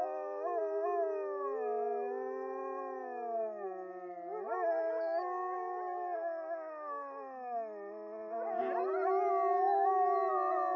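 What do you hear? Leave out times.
Two grey wolves howling together, their long gliding howls overlapping in a chorus.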